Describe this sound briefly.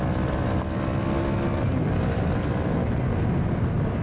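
Kawasaki Versys 650's parallel-twin engine running through a Giannelli aftermarket exhaust on the move.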